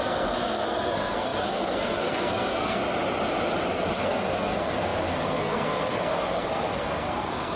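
Handheld butane gas torch burning steadily with its flame played onto a wire grilling basket, a loud even rush of noise. A few light clicks come around two and a half to three and a half seconds in.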